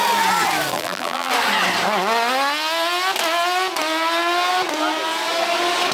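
Porsche 911 rally car's flat-six engine coming off the throttle into a hairpin, its pitch falling, then accelerating hard out of it with the pitch rising steadily and three sharp cracks along the way. The sound breaks off abruptly near the end.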